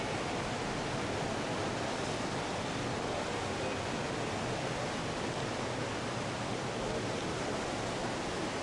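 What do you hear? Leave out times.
Steady rush of fast-flowing river water, an even hiss with no breaks.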